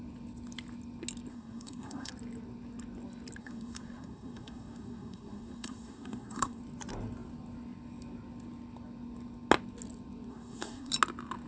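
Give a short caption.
White slate stone being bitten and chewed close to the microphone: irregular sharp crunches, some in quick clusters, over a steady low hum.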